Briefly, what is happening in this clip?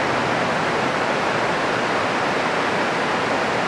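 Steady hiss of heavy rain falling.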